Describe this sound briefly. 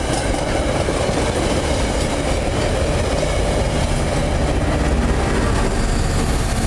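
Metra bilevel commuter train passing through a station at speed without stopping: steady rumble and clatter of the coaches' wheels on the rails.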